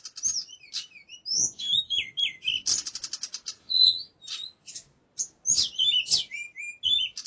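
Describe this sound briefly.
Male pied bushchat (decu) singing actively in a fast, varied run of whistled notes, slurs and quick trills with short breaks.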